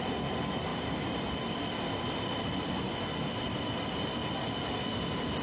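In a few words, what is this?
train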